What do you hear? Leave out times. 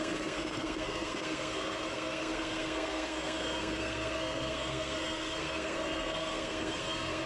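Electric blender puréeing spinach leaves with milk. Handling clicks and knocks come first.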